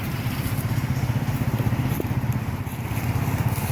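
Steady low rumble, with faint scattered ticks above it.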